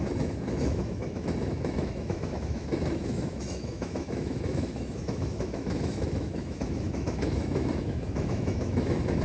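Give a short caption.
Freight train's cars rolling past: a steady rumble of wheels on rail with repeated clicking as the wheels cross rail joints.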